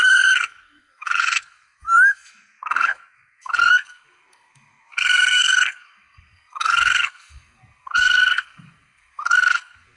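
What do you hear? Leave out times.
Asian palm civet kitten (musang pandan) calling.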